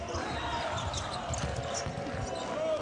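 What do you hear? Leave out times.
Futsal ball being kicked and bouncing on an indoor court, with sharp strikes throughout. Players and coaches call out to each other, and the sound carries the echo of a large hall.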